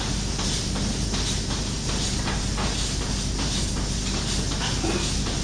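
Milking machine working on goats in a milking parlour: a steady vacuum hiss and hum with a repeating hissing pulse from the pulsators about once or twice a second.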